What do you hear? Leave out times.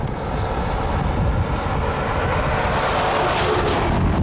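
Boeing 777-200's jet engines passing low overhead on landing approach.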